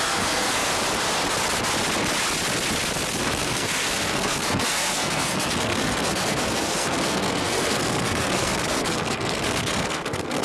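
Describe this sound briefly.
Storm wind gusting at 60 mph and more, blasting the microphone.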